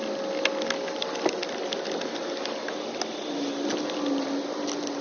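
A few light clicks and taps from hands and a screwdriver working at a plastic battery box mount on an e-bike frame. Under them runs a faint steady hum, and a lower tone joins after about three and a half seconds and slides down in pitch near the end.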